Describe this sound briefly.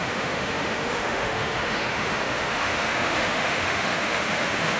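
Shallow, rocky river rushing through whitewater riffles: a steady roar of water that grows gradually louder.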